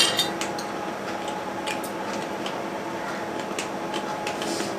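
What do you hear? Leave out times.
Light clinks and taps of fingers and cut fruit against ceramic plates.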